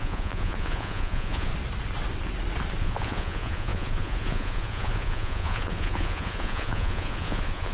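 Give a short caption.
Light rain falling: a steady hiss with scattered single drops ticking sharply, over a steady low rumble.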